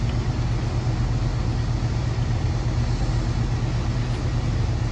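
A steady low hum with a constant rumbling noise over it, even in level, with no distinct crunches standing out.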